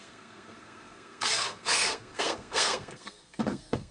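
Cordless drill driving a screw into a wooden wall board in about five short bursts, followed by two sharp knocks near the end.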